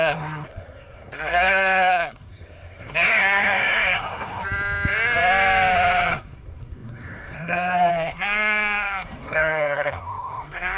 Every evening on our stay at this sheep farm, the sheep and their lambs would gather by the fence near to us. It was raining heavily and there was some wind. Recorded on a H4N Pro.